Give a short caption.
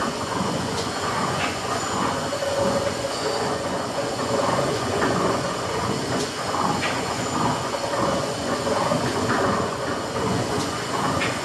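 The Kempton Great Engine, a huge triple-expansion steam engine, running: a continuous mechanical clatter from its moving rods, crossheads and valve gear.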